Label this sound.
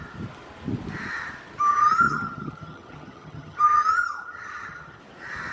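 whistled call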